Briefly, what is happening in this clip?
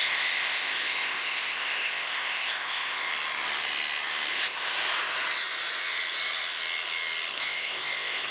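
DeWalt angle grinder with a 1/8-inch hard grinding wheel grinding steel plate, a steady gritty rasp with a motor whine, as it strips mill scale and bevels a flame-cut edge. The sound dips briefly a few times as the wheel comes off the steel to be repositioned.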